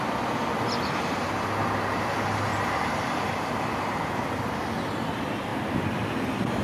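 Steady background rumble of road traffic, with wind buffeting the microphone near the end.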